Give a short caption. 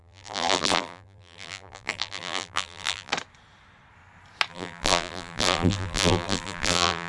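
Snowboard slapping and clacking on bare pavement during flatland tricks: a string of sharp knocks and thuds at irregular intervals.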